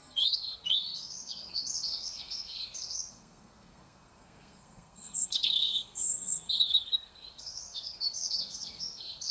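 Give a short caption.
A small songbird singing in four bursts of quick, twittering chirps, with short pauses between, over a faint steady background hum.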